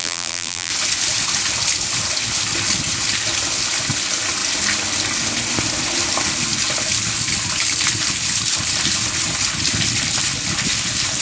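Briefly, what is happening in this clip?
Steady rain falling: an even hiss with fine, dense drop patter.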